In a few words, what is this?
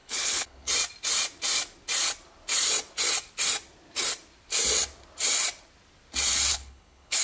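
spray can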